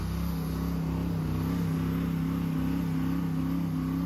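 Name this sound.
truck engine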